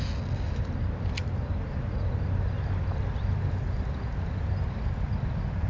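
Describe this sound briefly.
Steady low rumble of distant road traffic.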